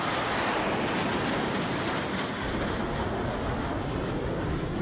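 F-16 fighter jet flying past in a display pass, its jet engine giving a loud, steady roar.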